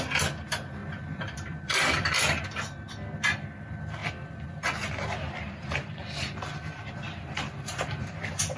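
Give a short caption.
Irregular metallic clinks and clatters of a tiered wire rib rack and its lifting hooks knocking against the stainless-steel pot of a pressure smoker as the rack is lifted out.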